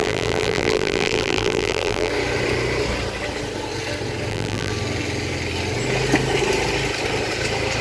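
Yamaha scooter engine running while ridden at low speed, its steady note changing pitch a couple of times as the throttle varies.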